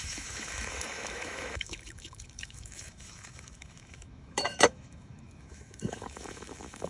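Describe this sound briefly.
Food preparation.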